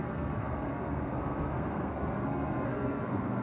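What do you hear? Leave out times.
Spiral mesh tube forming machine running steadily with a low hum and a faint high whine.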